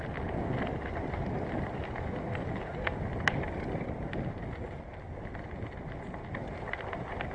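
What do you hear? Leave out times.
Bicycle being ridden over a rough path: steady tyre noise with wind on the microphone, and scattered sharp knocks and rattles from the bike.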